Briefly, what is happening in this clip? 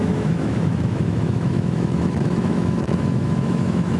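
Vehicle running steadily under way, a loud constant rumble heard through a helmet-mounted camera's microphone.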